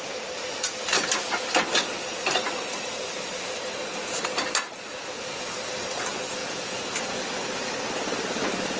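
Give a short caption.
Metal clanks and knocks from a hand-operated QMR2-40 interlocking brick press as its long steel lever is raised and pulled down.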